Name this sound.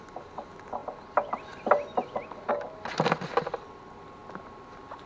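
footsteps, electric mower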